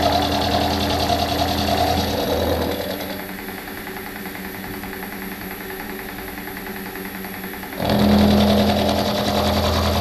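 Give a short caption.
A machine tool running while squaring the last side of a small metal block.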